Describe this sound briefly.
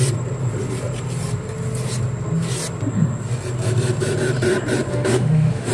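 Fingers scraping and raking soft, flaky frost off a freezer wall: a continuous run of rubbing scrapes made of many short scratchy strokes.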